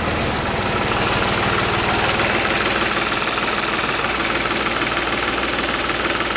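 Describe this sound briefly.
New Holland tractor's diesel engine idling steadily, heard up close at the open engine side.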